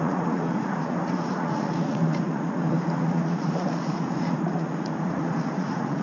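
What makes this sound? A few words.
ambient noise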